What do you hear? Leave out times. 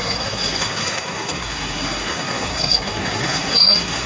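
Street traffic heard while riding a bicycle: steady road noise.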